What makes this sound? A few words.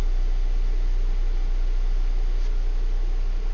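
car engine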